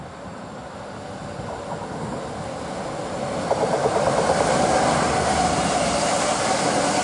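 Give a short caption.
A convoy of several Class 66 diesel-electric locomotives passing close by, their two-stroke EMD V12 engines running.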